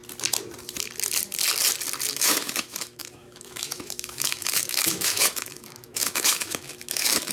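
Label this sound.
card pack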